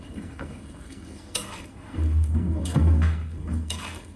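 Metal spatula stirring wet mustard greens and carrots in an aluminium wok, with a few sharp clinks of metal on metal and a low rumble near the middle.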